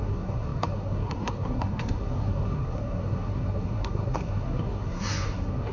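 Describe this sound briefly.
Steady low hum of a van idling, heard inside the cabin.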